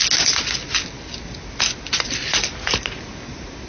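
Strips of small plastic bags of diamond-painting drills crinkling as they are handled: a quick cluster of crinkles in the first second, then a few scattered crinkles around two and three seconds in.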